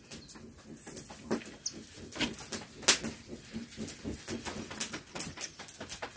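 Burning fire crackling, with irregular soft crackles and pops several times a second and one louder pop about three seconds in.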